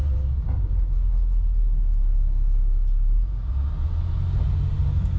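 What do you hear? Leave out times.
Cabin ride noise from the back of a 2010 IC FE300 school bus: the MaxxForce DT inline-six diesel's low drone mixed with road rumble, with scattered clicks and rattles in the first part.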